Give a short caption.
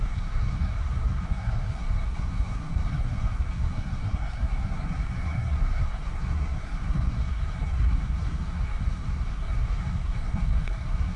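Skyhunter FPV plane's electric pusher motor and propeller running steadily under cruise power, several steady tones over a heavy low rumble of wind on the onboard microphone.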